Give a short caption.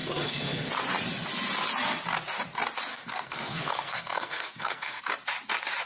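Small scissors cutting through folded sheets of craft paper: a long run of snips, with paper rustling as the sheet is handled.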